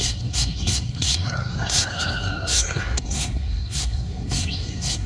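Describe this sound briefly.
Onions being cut with a blade, a run of short crisp cuts.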